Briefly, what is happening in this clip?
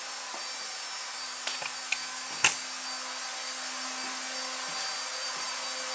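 A few clicks.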